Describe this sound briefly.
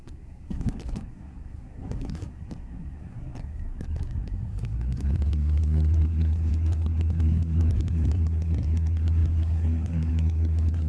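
Single-engine Cessna's piston engine and propeller heard from inside the cockpit with wind noise, first at reduced power.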